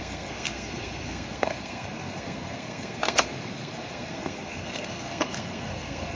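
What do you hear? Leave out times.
Sparse sharp clicks and scratches over a steady outdoor background as matches are handled and struck on their box to light dry twigs and palm leaves for a wood fire.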